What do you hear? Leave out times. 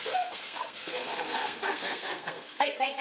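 Tissue paper and a paper gift bag rustling and crinkling as a gift is pulled out by hand.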